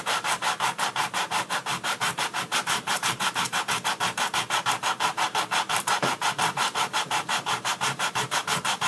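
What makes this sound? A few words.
sanding sponge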